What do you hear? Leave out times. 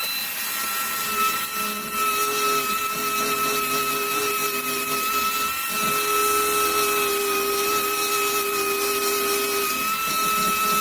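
Power drill running steadily with a high whine while drilling out rivets in a car door's inner panel.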